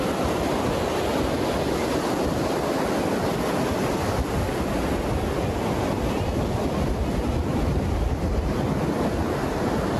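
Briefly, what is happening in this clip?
Ocean surf breaking and washing up the sand in a steady rush, with wind buffeting the microphone.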